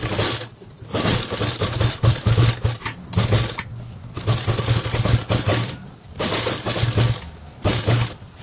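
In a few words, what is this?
sewing machine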